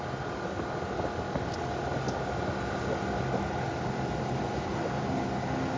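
Outboard motor running steadily at speed, driving an inflatable boat across open water, with the rush of wind and water.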